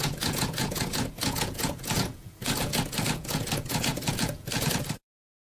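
Typewriter keys being struck in rapid runs, with a short pause about halfway through, stopping suddenly a little after four and a half seconds in.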